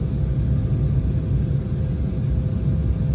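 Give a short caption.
Steady cabin noise inside an Embraer E170 jetliner in descent: a low, even rumble of engines and airflow with a few faint steady hums running through it.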